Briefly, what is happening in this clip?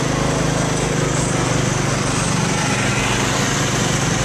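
Small motor scooter's engine running steadily while riding along a street, with heavy wind noise on the microphone.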